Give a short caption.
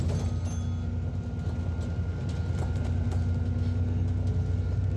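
Cabin sound of an ADL Enviro400MMC double-decker bus on the move.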